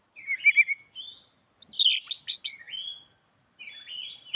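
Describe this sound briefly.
Caged black-breasted oriental magpie-robin (kacer dada hitam) singing loudly: rapid, varied phrases of whistles and chirps, broken by short pauses.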